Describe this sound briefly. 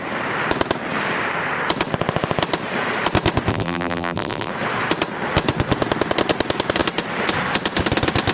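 Several belt-fed M240-type machine guns firing rapid bursts on a firing line, the bursts from different guns overlapping almost without a break.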